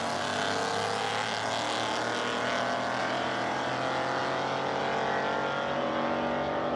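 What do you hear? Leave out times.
A 383 stroker small-block V8 pickup and a 5.0 Mustang launching side by side on a drag strip, their engines revving up through the gears as they pull away.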